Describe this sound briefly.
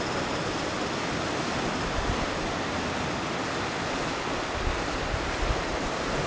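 Steady rush of wind and sea.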